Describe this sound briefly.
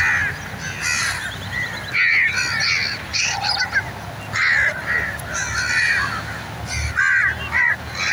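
Crows cawing faintly, many short calls at irregular intervals.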